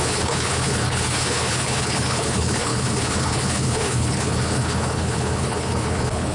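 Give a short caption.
Diced meat and onions sizzling in a frying pan as they are stirred, with a few light taps of the spatula against the pan. A steady low hum runs underneath.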